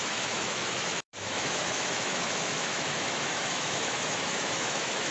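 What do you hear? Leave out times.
Waterfall water rushing down a steep rock face: a steady, dense rush of noise.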